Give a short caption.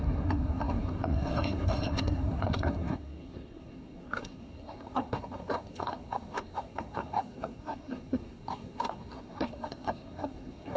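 Close-up crunching and chewing of baked clay, many sharp cracks in quick succession.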